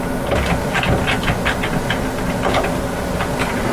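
Light, irregular clicks of computer keys being pressed, about three a second, over a faint steady hum.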